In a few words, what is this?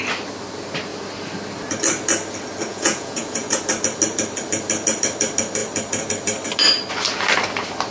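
fork and bowl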